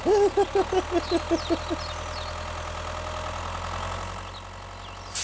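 Tractor engine idling with a steady low hum. About half a second in, a quick run of about nine short, loud pitched beeps sounds over it, and a brief hiss comes near the end.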